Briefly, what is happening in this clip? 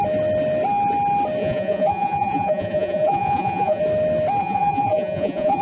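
Level-crossing warning alarm sounding a steady alternating high-low two-tone, over the rumble of loaded container freight wagons rolling past on the rails.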